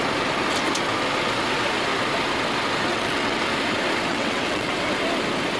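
Steady motor-vehicle engine noise, an engine running at idle, with two faint high clicks about half a second in.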